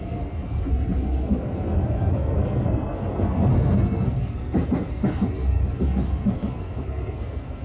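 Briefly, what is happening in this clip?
Keikyu New 1000 series (1500 subseries) electric train heard from inside the car as it pulls away from a station. The traction inverter and motors whine in tones that step upward in pitch as the train gathers speed, over a steady wheel-and-track rumble.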